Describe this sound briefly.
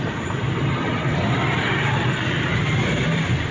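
Steady low rumble of road traffic.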